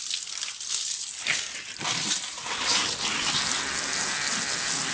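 Water sprinkled in many fine streams onto a tray of loose potting soil mix, a steady splashing patter that gets heavier about two seconds in and stops near the end, wetting the fresh mix.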